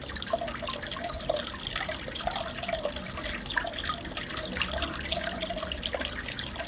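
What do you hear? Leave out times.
Aquarium water bubbling and trickling steadily, a dense patter of small splashes and drips.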